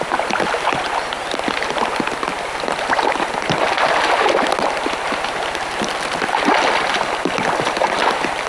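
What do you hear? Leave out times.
Shallow river water running and splashing around a hooked salmon being played in close, with scattered sharp clicks and splashes.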